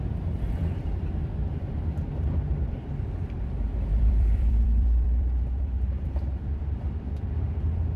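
Car driving, heard from inside the cabin: a steady low engine and road rumble. About halfway through, a louder low rumble lasts a second or so as the car rolls over a speed bump.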